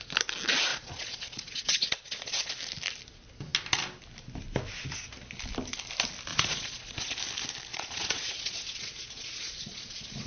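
A small cardboard product box and its wrapping being torn open by hand: a dense run of crinkling, crackling and sharp ripping, with a steadier rustle in the second half.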